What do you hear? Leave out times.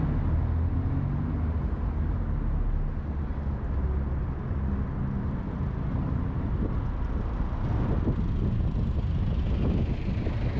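Road and traffic noise from a moving vehicle in city traffic: a steady low rumble of engine and tyres, with a hiss that swells a few times.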